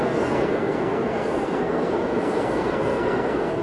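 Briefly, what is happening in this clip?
Subway train noise in an underground station.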